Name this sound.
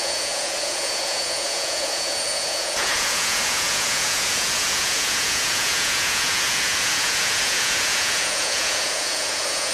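jet engine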